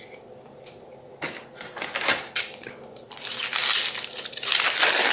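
Foil wrapper of a Modern Horizons booster pack being torn open and crinkled by hand: a few separate sharp crackles, then continuous crinkling over the last two seconds.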